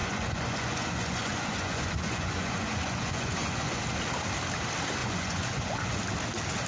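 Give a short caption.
Gentle sea water lapping and sloshing against shoreline rocks, a steady low wash with wind rumbling on the microphone and a few faint ticks.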